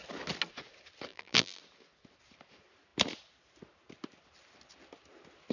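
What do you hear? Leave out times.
Dry firewood being broken up.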